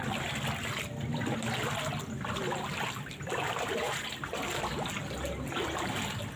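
Water trickling and splashing in an irregular patter, with no steady rhythm.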